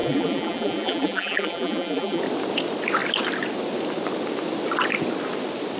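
Seawater draining out of a seaweed thicket at ebb tide: a faint, steady low hiss with scattered small bubbling pops and crackles. The pops come in clusters about one, two and a half and four and a half seconds in.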